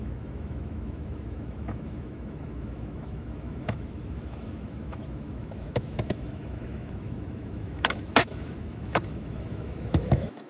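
Skateboard wheels rolling over rough asphalt with a steady low rumble, broken by sharp clacks of the board's tail popping and the board landing, twice in quick succession about two thirds of the way in. Near the end the rumble stops and there is a brief loud scrape.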